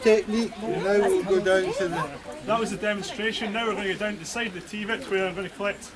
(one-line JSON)
{"title": "Hawick, Scottish Borders, UK - Electrofishing - Tweed Foundation", "date": "2013-06-16 13:20:00", "description": "Electrofishing demonstration. Tweed Foundation biologists Ron Campbell and Kenny Galt zap fish in the Dean Burn at Hawick Museum as part of a 'bioblitz' biological recording event. Electric zaps and children's excitement and chatter as the fish are netted, biologists' commentary. Zoom H4N.", "latitude": "55.42", "longitude": "-2.80", "altitude": "120", "timezone": "Europe/London"}